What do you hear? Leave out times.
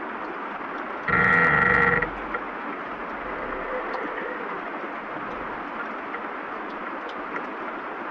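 Steady rain falling.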